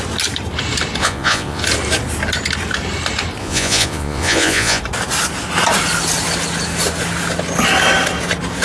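Scattered metallic clicks and clinks of a wrench working on a nut welded onto a broken exhaust manifold stud, backing the stud out of the engine block, over a steady low hum.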